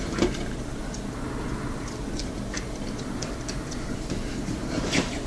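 Hands kneading soft yeast dough on a tabletop as butter is worked into it: faint, scattered sticky ticks and soft pats as the dough is pressed, folded and pushed against the table.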